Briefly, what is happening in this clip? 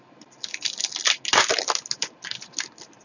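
Sealed trading card pack wrapper being torn open and crinkled by hand.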